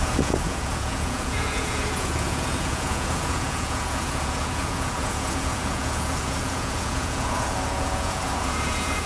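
Steady low drone of heavy diesel engines from a Kobelco SK200 excavator at work and idling dump trucks, with a couple of knocks about half a second in. A motorcycle passes near the end.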